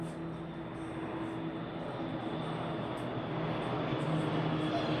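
Formations of light propeller aircraft flying over, their piston engines a steady drone that grows slowly louder as they approach.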